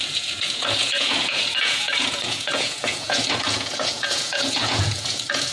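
Chopped onion, green chilli and potato sizzling in a clay pot, stirred with a wooden spoon that scrapes against the pot. The stirring starts about half a second in, over the steady sizzle.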